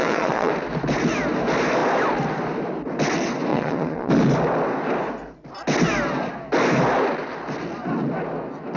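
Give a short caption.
Dense, continuous gunfire from a film battle scene's soundtrack, with falling whines between the shots.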